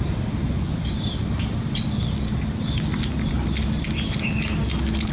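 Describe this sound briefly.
Small dog licking a lickable squeeze-tube dog treat off a tile floor: faint, quick wet tongue clicks.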